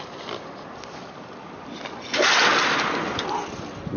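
Rushing air noise during a rope jump's free fall: a steady hiss, then a sudden loud whoosh about two and a half seconds in that fades over about a second.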